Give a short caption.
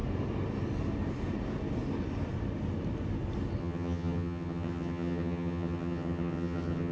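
Electric commuter train heard from inside the passenger car: a steady low rumble of running gear and track, with a faint motor whine falling in pitch and the overall sound easing off as the train slows into a station.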